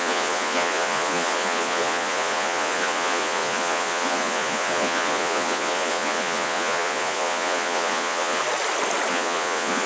Puketi Forest, New Zealand - Puketi Stream
Okaihau, New Zealand, 14 November 2009